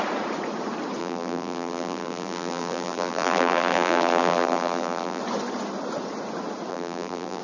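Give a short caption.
Small waves splashing onto a stony lakeshore.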